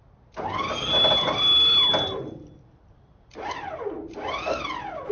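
Electric winch motor run in two short bursts, about a half and three and a half seconds in. Its whine swells up and falls away twice in each burst as it is switched on and off.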